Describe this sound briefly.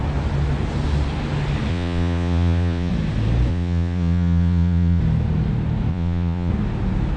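City street traffic on wet roads: a steady hiss of tyres.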